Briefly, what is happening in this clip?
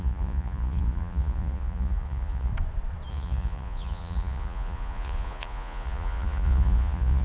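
Outdoor wind noise rumbling on the microphone.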